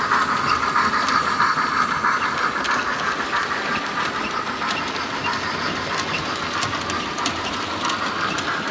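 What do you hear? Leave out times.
00 gauge model trains running on the layout: a steady hum with a slowly wavering pitch and light clicking of wheels over the track.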